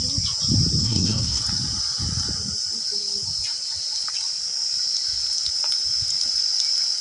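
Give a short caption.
Steady high chirring of crickets, with pakoras deep-frying in a kadai of oil, sizzling and crackling faintly.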